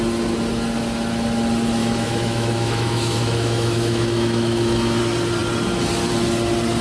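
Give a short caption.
Hydraulic baler's power unit, electric motor and hydraulic pump, running with a steady hum made of several constant tones.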